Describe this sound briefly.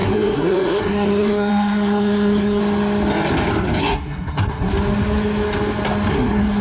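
Heil 5000 rear-loader garbage truck running with its engine held at a raised, steady speed while the packer hydraulics cycle, with scattered knocks as bulky items go into the hopper.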